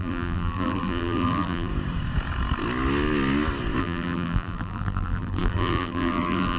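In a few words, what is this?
dirt bike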